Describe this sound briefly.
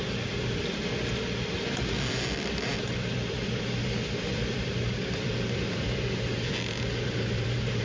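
Steady low hum of a car idling, heard from inside the cabin, over a steady rush of water falling from an irrigation flume outlet.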